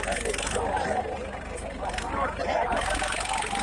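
Crowd voices over a John Deere 5310 tractor's diesel engine running with a steady low pulse, the engine smoking white from a turbo fault. About three seconds in, a louder rushing noise rises.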